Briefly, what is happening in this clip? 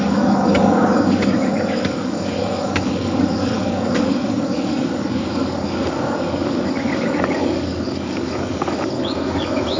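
Fuel gurgling as it is poured from a plastic jerrycan into a backpack brush cutter's tank.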